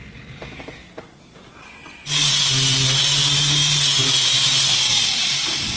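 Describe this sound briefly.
Jewellery bench work on a silver ring.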